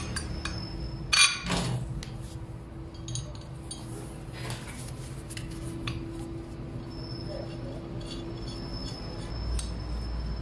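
Steel lathe parts being handled and fitted together by hand: scattered metal clinks and taps, with one louder knock about a second in. A faint steady hum sits underneath.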